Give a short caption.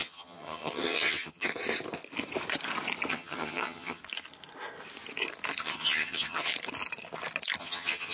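Close-miked chewing of a large mouthful of raw salmon sushi.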